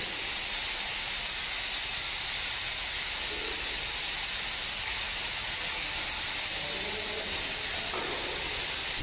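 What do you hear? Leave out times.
Steady hiss of workshop room tone.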